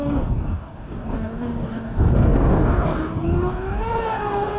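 Electric motor whine of an Atomik Barbwire 17 RC speedboat running on the water, its pitch shifting with the throttle and gliding up about three seconds in. A gust of wind on the microphone a little after two seconds.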